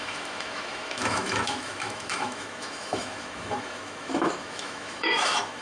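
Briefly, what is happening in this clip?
Simmering gravy hissing faintly in a pan.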